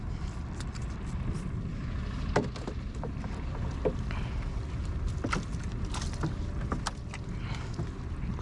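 Gill net being hauled hand over hand into a small wooden boat, with scattered light clicks and knocks from the wet mesh and the hull. Under it runs a steady low rumble of wind on the microphone.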